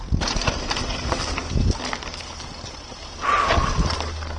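Mountain bike rolling fast down a dry dirt trail: the bike rattles and knocks over bumps and ruts, with wind rumbling on the microphone. A brief high steady tone sounds about three and a half seconds in.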